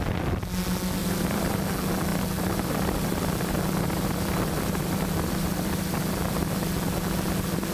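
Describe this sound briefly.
Quadcopter's Multistar 2212 brushless motors and 12-inch carbon-fibre propellers running with a steady drone, heard through the on-board GoPro, with wind on the microphone.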